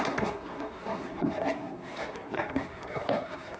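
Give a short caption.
A cardboard box being opened by hand: scraping and tearing of tape and card, with irregular sharp clicks and knocks from the flaps.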